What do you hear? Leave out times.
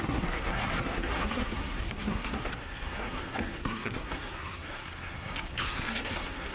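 Merida electric mountain bike descending a rough, rocky trail: tyres crunching over dirt, stones and pine needles, with continuous rattling and clattering from the bike.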